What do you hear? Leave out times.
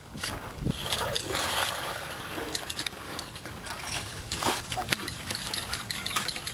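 Hand digging at the bottom of a well: irregular knocks and scrapes of a pick and an iron digging bar striking rock and wet earth.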